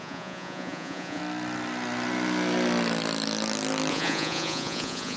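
Propeller-driven RC model airplane flying low overhead, its engine and propeller note growing louder to a peak a little past halfway, then fading as it moves away.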